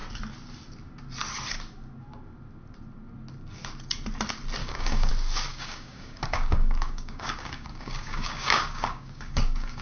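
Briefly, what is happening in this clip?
Packs of Upper Deck hockey cards being torn open by hand.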